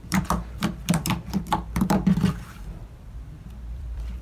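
Yellow butter slime being pressed and spread by fingers on a tabletop, giving a quick run of soft crackling clicks, the crunch of the slime, for about two seconds, then going quieter as it is pulled and stretched.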